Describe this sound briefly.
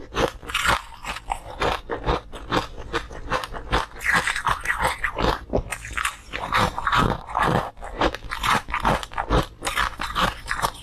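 Coloured ice cubes being bitten and chewed: crunching made of many sharp, irregular cracks and crackles in quick succession.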